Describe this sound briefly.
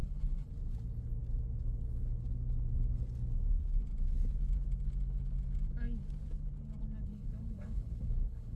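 An SUV's engine and tyres on a gravel mountain track make a steady, loud low drone.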